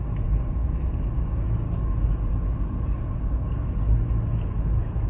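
Steady low rumble of a car driving along a residential street, engine and road noise heard from inside the cabin.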